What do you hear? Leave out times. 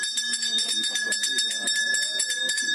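Temple bell rung rapidly and without pause, its metallic ringing tones held steady under fast repeated strokes, over the murmur of a dense crowd of devotees.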